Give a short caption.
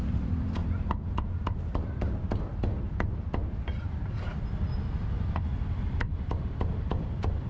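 Cleaver chopping roast duck on a thick round wooden chopping block: a quick, uneven run of sharp knocks, over a steady low rumble.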